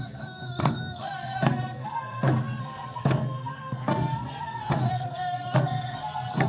Financial District, San Francisco, CA, USA - drum circle performed by tribesman from Bay Area as a part of a protest rally against Keystone pipeline